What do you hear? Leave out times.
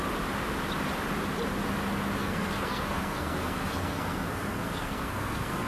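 Village outdoor ambience: short, faint bird chirps scattered over a steady low hum like a distant engine.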